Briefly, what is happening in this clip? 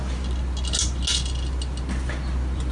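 Pull-chain switches on a Hunter Stockbridge ceiling fan clicking as the chains are tugged, with the chains jingling.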